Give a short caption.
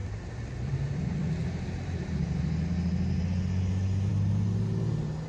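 A road vehicle's engine passing close by.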